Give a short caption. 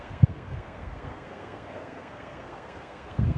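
Steady rush of water lapping in a rocky sea cove.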